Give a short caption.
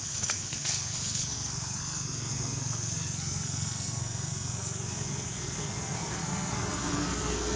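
Forest ambience: a steady high-pitched insect drone, with a few short dry-leaf crackles as a baby macaque moves through fallen leaves.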